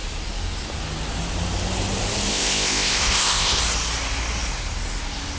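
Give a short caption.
Street traffic on wet pavement: cars pass one after another, their tyres making four swells of hiss.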